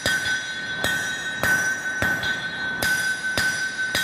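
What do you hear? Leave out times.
A 3-pound engineer's hammer striking red-hot steel on an anvil, tapering a sword's tang.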